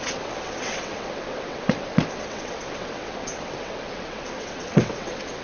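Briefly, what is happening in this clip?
Three dull knocks over faint outdoor background hiss.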